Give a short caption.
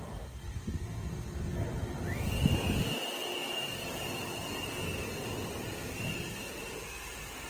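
EGO battery-powered leaf blower running at full blast, a steady rush of air with a high whine, blowing water off a freshly washed car.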